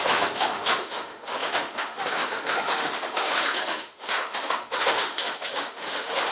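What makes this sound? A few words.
rustling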